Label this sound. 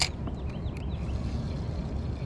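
bird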